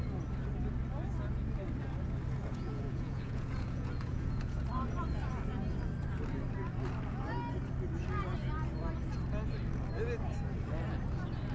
Food Market, Victoria Park, London, UK - Market
The crowd at an ethnic food market on a sunny Sunday.
MixPre 6 II with 2 x Sennheiser MKH 8020s in a rucksack.